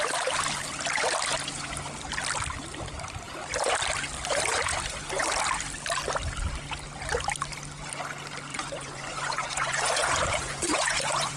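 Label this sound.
lapping water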